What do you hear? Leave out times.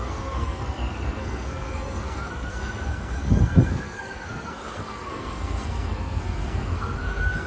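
A siren wailing, its pitch rising quickly, holding.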